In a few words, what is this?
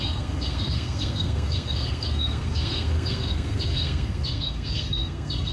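bird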